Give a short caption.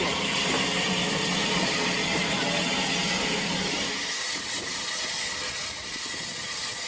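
Steady rushing rumble and hiss of a train running close alongside, heard at an open carriage window as an unrebuilt Bulleid Battle of Britain class steam locomotive and its coaches pass.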